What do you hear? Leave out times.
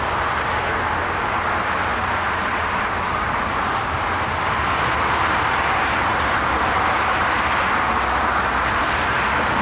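Jet engine noise from an Airbus A380 on the ground.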